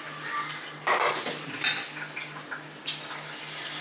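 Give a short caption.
Metal spoon clinking and scraping against stainless-steel serving bowls as curry is spooned out: several separate clinks and scrapes.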